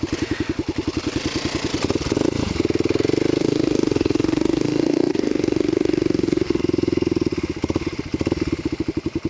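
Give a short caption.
Kawasaki KLX250's single-cylinder four-stroke engine running under load while riding a dirt trail, with a steady beat of firing pulses.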